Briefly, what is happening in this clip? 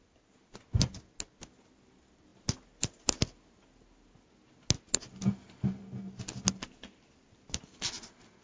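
Small die-cast toy cars being handled and set down on a tabletop: scattered light clicks and taps.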